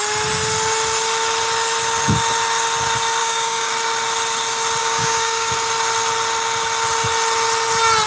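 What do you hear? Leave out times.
Dremel rotary tool carving wood at high speed: a steady whine that sags in pitch and recovers each time the bit bites into the wood.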